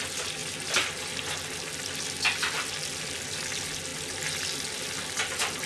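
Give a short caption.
Food deep-frying in a pot of oil at low temperature: a steady sizzle with a few sharp pops.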